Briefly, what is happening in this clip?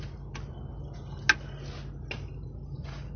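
Sharp metallic clicks and clinks of hand tools working on metal engine parts, scattered irregularly.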